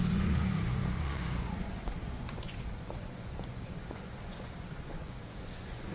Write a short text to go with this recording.
Traffic Sound, Walking in the alley